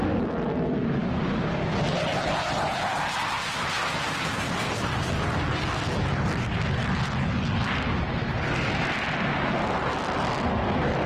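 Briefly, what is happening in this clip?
Loud, continuous jet-engine noise from F/A-18 Hornet fighters taking off and climbing out.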